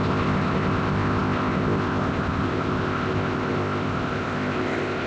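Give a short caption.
Steady running noise inside a moving Trolza-5265.00 Megapolis trolleybus: an even rumble of the running gear and road under way.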